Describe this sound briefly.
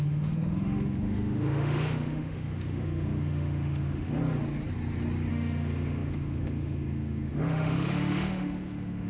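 2020 Dodge Challenger R/T's 5.7-litre HEMI V8 with its mid muffler deleted, running loud.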